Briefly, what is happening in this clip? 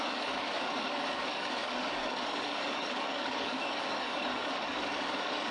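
Milling machine running steadily with a 3 mm end mill cutting a keyway into a brass workpiece in shallow passes of about 0.05 mm. An even, unbroken machine whir with several steady tones.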